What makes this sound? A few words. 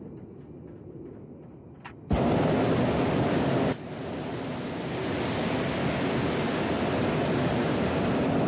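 balloon burner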